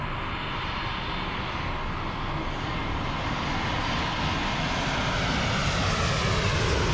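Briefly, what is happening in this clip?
Twin-engine jet airliner on final approach, passing low overhead with its landing gear down.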